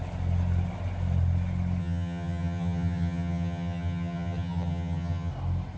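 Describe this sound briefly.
1970 Dodge Charger R/T's V8 being started.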